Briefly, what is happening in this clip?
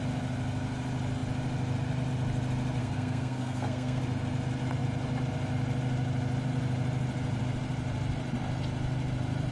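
Truck-mounted borewell drilling rig's engine running steadily.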